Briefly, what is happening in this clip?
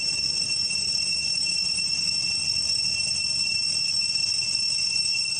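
A chorus of insects keeps up a steady, high-pitched whine, unchanging throughout, with a low rumble beneath it.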